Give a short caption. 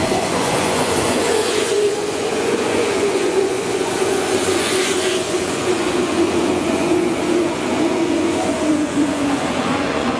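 JR West 201 series electric commuter train arriving and slowing alongside the platform, its wheels and motors running.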